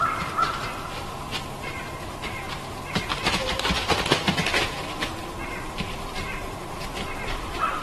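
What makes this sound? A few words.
crow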